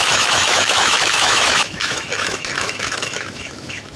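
Hand burr grinder grinding coffee beans fine for espresso: a steady crunching as the crank turns, which drops off sharply about two seconds in to a lighter, sparser crackle that fades as the last beans go through the burrs.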